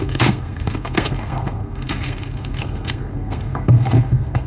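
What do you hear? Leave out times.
Clear plastic shrink wrap being cut with a pocket knife and peeled off a cardboard box, crinkling and tearing in short spells.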